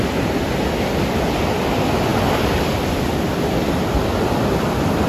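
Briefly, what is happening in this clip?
Surf breaking and washing up on a sandy beach: a steady rush of waves.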